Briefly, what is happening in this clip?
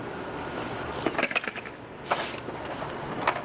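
Skateboard wheels rolling over rough asphalt, broken by repeated sharp clacks of the board's tail, landings and impacts against a concrete ledge.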